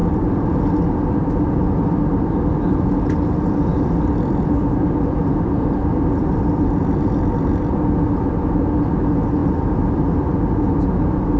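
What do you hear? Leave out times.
Steady cabin noise of an Airbus A320neo in flight: the even drone of the engines and the air rushing past, with a constant low hum and no change throughout.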